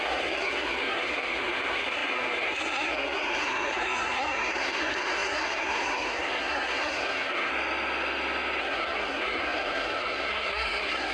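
Diesel engine of a three-wheeled sugarcane grab loader running steadily while it grabs and lifts cut cane onto a truck. A couple of faint knocks come about two and a half and three and a half seconds in.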